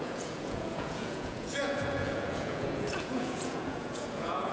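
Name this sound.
kickboxing match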